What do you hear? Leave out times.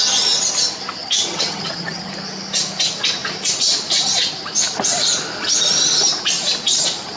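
Insects droning steadily in a high, even tone.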